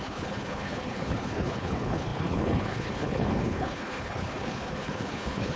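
Steady machinery hum: a low rumble with a few faint constant tones, swelling slightly about halfway through.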